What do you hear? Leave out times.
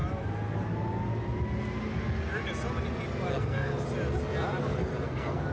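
Outdoor traffic ambience: a steady low rumble of vehicle engines.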